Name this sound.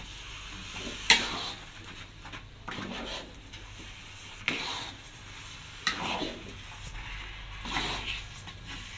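stirring spoon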